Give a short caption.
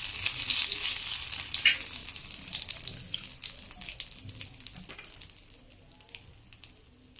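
Bay leaf frying in hot oil in a kadai, a light crackle that dies down.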